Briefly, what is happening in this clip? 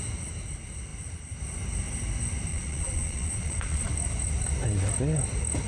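Insects chirring in a steady, high-pitched, finely pulsing drone.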